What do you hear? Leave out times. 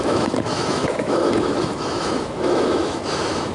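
Mountain bike ridden off-road along a dirt woodland trail: steady tyre noise on the dirt with frequent knocks and rattles from the bike over bumps, and the rider breathing hard.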